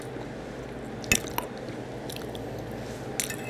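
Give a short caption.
Close-up eating sounds: a person chewing mouthfuls of corn and macaroni and cheese.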